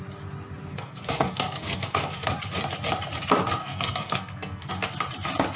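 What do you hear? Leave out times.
Raw pumpkin being grated on a flat stainless-steel hand grater: rapid, repeated rasping strokes of the flesh scraping over the metal teeth, with a few short pauses between bouts.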